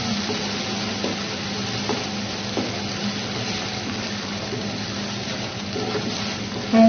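Thick creamy chicken gravy sizzling in a non-stick wok while a wooden spatula stirs it, with faint scrapes, over a steady low hum.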